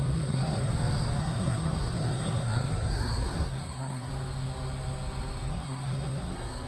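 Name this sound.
drone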